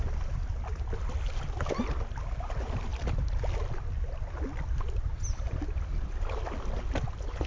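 Wind rumbling on the microphone, with many small scattered clicks and knocks.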